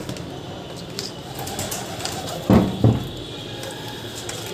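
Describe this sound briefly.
A few sharp knocks and clicks of hard objects.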